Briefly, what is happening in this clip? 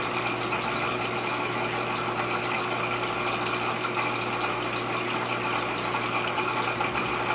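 Aquarium filtration running: a steady wash of moving water with a constant electrical pump hum.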